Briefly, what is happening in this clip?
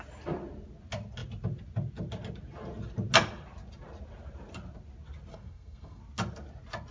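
Scattered small metal clicks and knocks of lock hardware being handled as a chrome lever handle is fitted onto the lock's cover plate and spindle.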